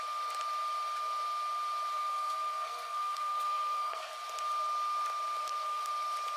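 Steady hiss with a constant thin, high-pitched whine running through it, and a few faint ticks.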